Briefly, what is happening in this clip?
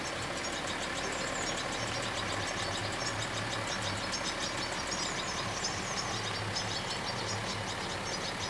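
Car engine idling at the closed crossing, a low, wavering rumble.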